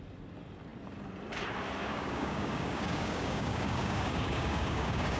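Land Rover Defender driving into a water crossing: about a second in, a sudden rush of splashing water starts and swells steadily louder as the vehicle ploughs through, throwing up spray.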